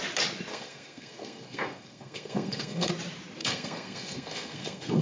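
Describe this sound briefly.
Sharp clicks of chess pieces set down on the board and the chess clock being pressed during blitz play: a handful of irregularly spaced strikes.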